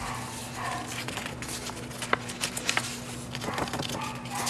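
Paper sheets rustling and crinkling as they are handled and folded, with a few sharp crackles about halfway through, over a steady low hum. A dog whimpers and yips faintly in the background.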